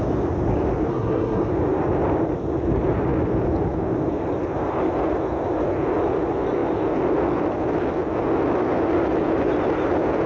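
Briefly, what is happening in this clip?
Steady noise of a vehicle driving along a dirt road: engine and tyre rumble, continuous and unbroken.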